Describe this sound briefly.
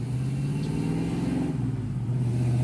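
Show cars, among them a late-model Ford Mustang, a first-generation Chevrolet Camaro and an Austin-Healey roadster, drive off one after another, their engines revving up as each accelerates past.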